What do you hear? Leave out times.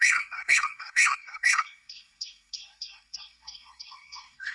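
White-rumped shama (murai batu) singing.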